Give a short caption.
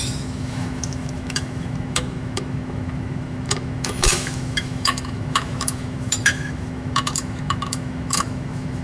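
Cordless Milwaukee impact wrench running on nuts in a few short, loud bursts.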